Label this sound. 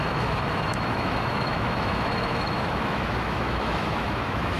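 diesel train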